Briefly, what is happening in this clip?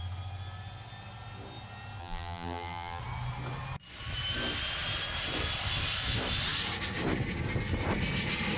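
Bell 412EP helicopter's Pratt & Whitney PT6T Twin-Pac turboshaft engines starting.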